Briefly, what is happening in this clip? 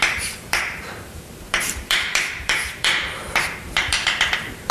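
Chalk writing on a blackboard: quick runs of sharp clicks and taps as the chalk strikes and moves across the board.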